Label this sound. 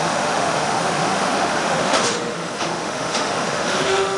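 chain hoist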